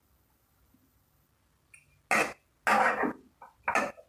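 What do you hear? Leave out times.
A metal ladle clinking and scraping against a pan and plate while cooked onion rings are spooned out: five short clinks.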